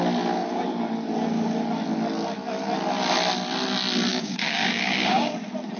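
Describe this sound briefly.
Quad bike (ATV) engines revving hard and unevenly, the pitch rising and falling as a quad ploughs through deep mud.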